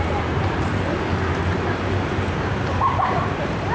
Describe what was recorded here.
in the Park, Traffic Sound, Children and the elderly, Sony Hi-MD MZ-RH1 +Sony ECM-MS907